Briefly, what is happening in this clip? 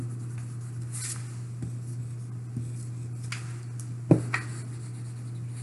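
Marker writing on a small whiteboard: faint, scattered scratches over a steady low hum.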